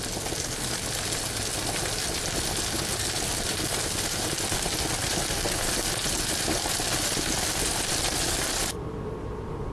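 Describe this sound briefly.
Bacon and a fried egg sizzling in a frying pan.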